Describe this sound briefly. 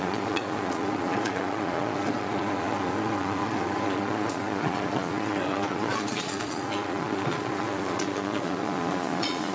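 Steady hum of commercial kitchen equipment, with several held tones, and a few short clinks of metal tongs and dishes.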